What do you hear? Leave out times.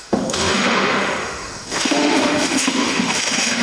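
A steel threaded rod clinking and scraping as it is handled on a workbench and pushed through the holes in the arms of a wooden C-clamp.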